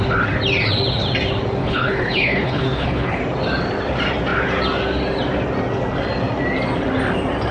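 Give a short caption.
A group of starlings, adults with their young, chirping and calling in a tree.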